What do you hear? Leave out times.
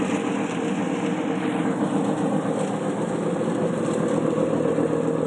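Homemade wooden chopper mill, driven by a water-pump electric motor, running steadily while grinding dry tobacco: a continuous loud mechanical hum and whir.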